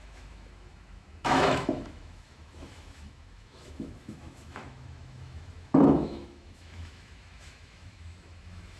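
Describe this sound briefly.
Wooden pieces being handled on a workbench.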